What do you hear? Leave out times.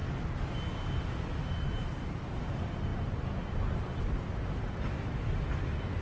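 Steady city road traffic: cars and buses going by on a multi-lane road, a continuous low rumble. Through it runs a faint high beep, repeated evenly for most of the time.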